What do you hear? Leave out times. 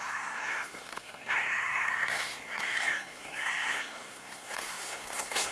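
Crow cawing: four harsh calls in a row.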